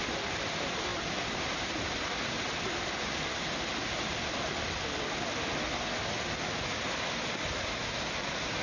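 Waterfall plunging down a rock face onto boulders and into a pool: a steady, loud rush of falling water.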